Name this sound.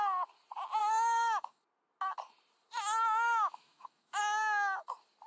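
baby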